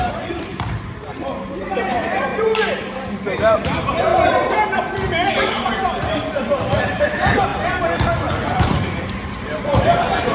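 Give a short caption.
A basketball bouncing on a hardwood gym floor during play, with a few sharper thumps scattered through, under indistinct players' voices talking and calling out.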